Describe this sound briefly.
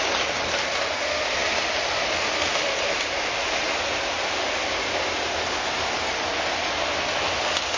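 Several LEGO trains running at once on plastic track laid over a wooden floor: a steady, loud mechanical clatter of small electric motors and wheels on the rails.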